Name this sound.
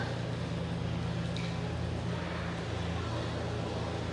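woman's voice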